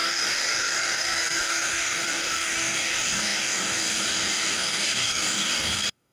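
Hilti cordless drill with a 1-inch bit spinning up and boring through a plywood-backed ceiling tile: a steady motor whine with cutting noise that cuts off suddenly near the end.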